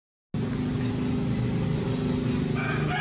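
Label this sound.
animal call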